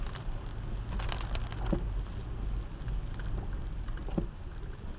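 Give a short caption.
Rain pattering on a car's windshield and roof, with scattered sharp drop clicks, heard from inside the cabin over the steady low rumble of the car driving on wet road.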